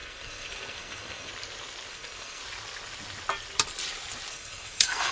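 Meat and masala frying in hot oil in a kadhai, sizzling steadily as it is stirred, with a few short clicks around the middle and near the end.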